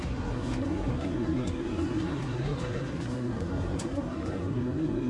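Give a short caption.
BMW E36 rally car engine, heard from inside the cabin, revving up and dropping back at each gear change as the car accelerates along a gravel stage. Loose gravel rattles against the underside throughout.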